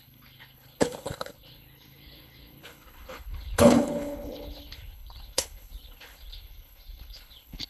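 Outdoor village ambience with small birds chirping faintly throughout and a few sharp knocks. The loudest sound is a rumbling swell about three and a half seconds in, lasting around a second.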